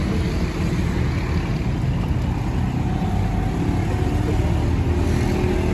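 Street traffic: a steady low rumble of engines.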